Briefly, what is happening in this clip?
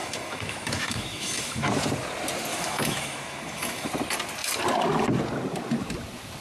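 Water sloshing and lapping against a canoe hull in soft swells, with a few sharp clicks and knocks scattered through.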